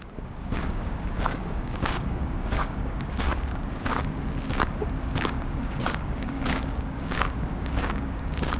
cologne, stadtgarten, sbahn haltestelle - station walk
short walk along the stracks and down the station, late evening
September 2011